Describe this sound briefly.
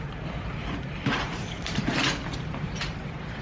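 Rummaging through a tote bag: scattered rustles and small knocks and clicks of items being handled, over a steady low hum.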